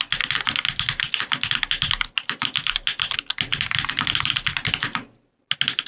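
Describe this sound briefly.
Fast typing on a Sangeo 65 custom mechanical keyboard with lubed Durock POM linear switches on an aluminum plate and GMK keycaps: a dense run of crisp keystroke clacks, broken by a few brief pauses.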